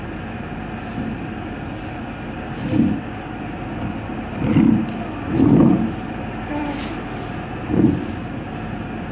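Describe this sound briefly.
Fingers rubbing and pinching strands of hair close to the microphone, making short scratchy rustles over a steady low background rumble.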